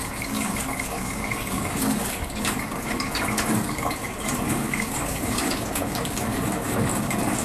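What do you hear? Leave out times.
Kitchen tap running into a stainless steel sink, water splashing as raw squid is rinsed under it by hand.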